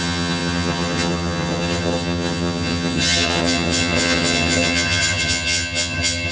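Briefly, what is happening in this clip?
A rail speeder's small engine idling.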